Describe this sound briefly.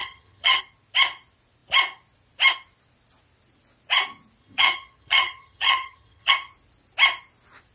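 Sugar glider barking.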